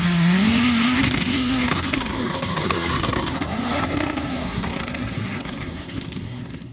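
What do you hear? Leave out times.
Nissan Patrol's swapped-in BMW M57 straight-six turbodiesel revving hard under full load up a steep rocky climb.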